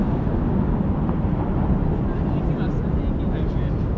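City street ambience: a steady low rumble of traffic, with faint voices of passersby.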